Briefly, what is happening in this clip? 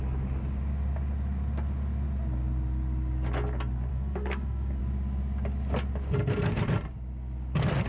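Kubota KX121-3 mini excavator's diesel engine running steadily, with a hydraulic whine that comes and goes as the arm and bucket move.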